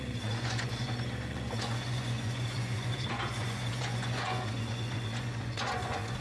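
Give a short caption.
Kubota KX015-4 mini excavator's diesel engine running steadily while the machine is operated, its note shifting now and then under hydraulic load. Several short sharp noises come through at irregular intervals, about seven in all.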